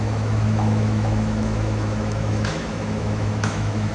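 A steady low hum, with a few short sharp clicks: a faint pair about a second in, then two louder ones about two-thirds through and just before the end.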